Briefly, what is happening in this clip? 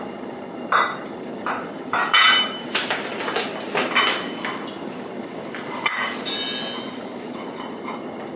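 Metal parts clinking and knocking as they are handled, in scattered sharp strikes.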